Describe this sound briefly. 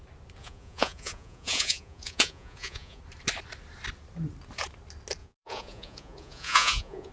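Metal bicycle parts being handled during a repair: irregular sharp clicks and clinks of the chain and rear derailleur, some coming in quick clusters.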